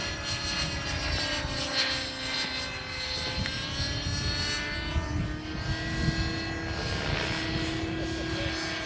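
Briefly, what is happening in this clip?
Knight 50 3D radio-controlled model helicopter flying overhead.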